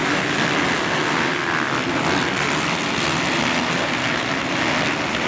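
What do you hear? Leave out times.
A pack of motocross dirt bikes racing on the track, many engines revving at once and blending into one dense, steady noise.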